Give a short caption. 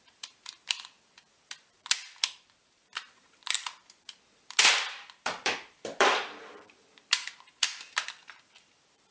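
GM2 model gun, a 1911-type pistol replica, firing cap-loaded small cartridges: an irregular string of about a dozen sharp cap reports with fainter clicks between them, ringing in a small room.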